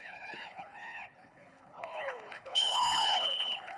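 Spectators shouting and cheering during a youth flag football play, then a referee's whistle blown once for about a second near the end, the loudest sound, signalling the play dead.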